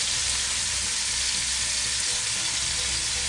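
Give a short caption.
Pork fillet and curry paste sizzling steadily in hot peanut oil in a cast-iron Dutch oven, searing at high heat, with a low steady hum underneath.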